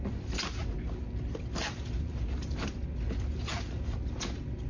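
Thin plastic bag crinkling and rustling in several sharp bursts as it is pulled up and off an electric guitar.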